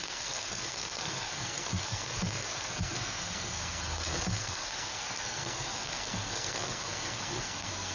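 Homemade irrigation sprinklers spraying water, a steady hiss with droplets pattering on the crop, broken by a few short low thumps about a quarter to halfway in.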